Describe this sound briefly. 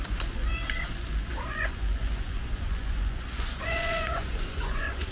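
Stray tabby cat meowing: a series of short meows.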